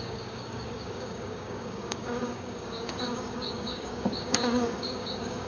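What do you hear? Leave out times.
Honeybees buzzing steadily around an open hive as its frames are lifted out, from a colony of old winter bees that the beekeeper finds a little nervous. A few light clicks of the hive tool and wooden frames sound now and then.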